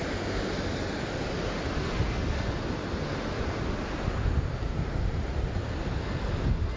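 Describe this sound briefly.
Ocean surf breaking and washing up the beach, with wind buffeting the microphone as a steady low rumble underneath.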